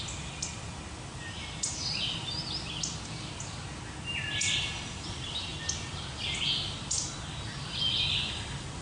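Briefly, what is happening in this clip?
Songbirds chirping and calling in spring woodland.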